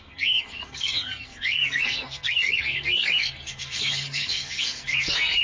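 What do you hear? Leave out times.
A flock of zebra finches calling continuously: many short, nasal chirps overlapping one another.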